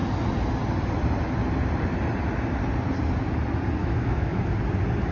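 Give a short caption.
Wind buffeting a handheld microphone outdoors: a steady, choppy low rumble.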